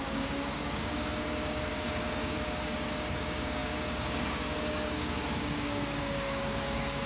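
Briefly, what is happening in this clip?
Tadano mobile crane's diesel engine and hydraulics running steadily.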